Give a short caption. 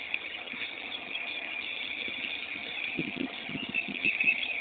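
Small birds chirping on and off.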